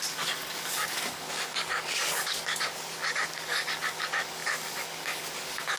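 Husky puppy panting in quick, even breaths with a tennis ball held in its mouth.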